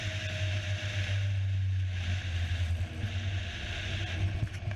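Open-cockpit sports car's engine running steadily off throttle at about 3,100 rpm while the car coasts at speed, with road and wind noise heard from an onboard microphone. A few sharp knocks come near the end.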